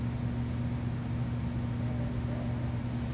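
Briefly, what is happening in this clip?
Steady low hum of the hall's background machinery, with two fixed tones and no change in level.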